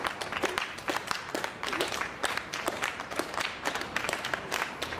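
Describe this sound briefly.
A crowd applauding, many hands clapping densely.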